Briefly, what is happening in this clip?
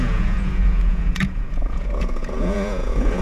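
Dirt-bike engine revving up and down with the throttle while riding a rough off-road trail. Several sharp knocks and clatters come from bumps along the way.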